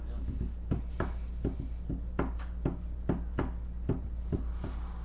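Irregular light taps and clicks, roughly two a second, over a steady low electrical hum.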